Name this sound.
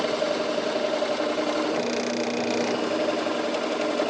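drill press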